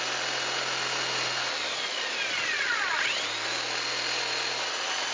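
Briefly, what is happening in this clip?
Corded jigsaw cutting a sheet of UHMW plastic.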